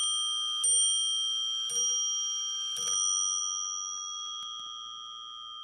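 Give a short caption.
Warmink Friesian-style 8-day wall clock striking on its bell.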